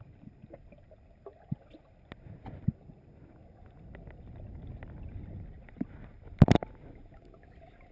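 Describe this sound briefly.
Underwater sound through a GoPro's waterproof housing in a swimming pool: a muffled, low rumble and swish of water stirred by a swimmer passing overhead.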